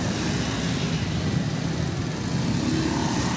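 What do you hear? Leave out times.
Dense street traffic at close range: motorcycle and car engines running as they crawl past, a steady mix of engine sound and road noise.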